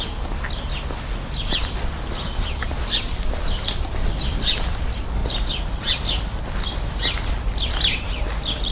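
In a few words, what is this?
footsteps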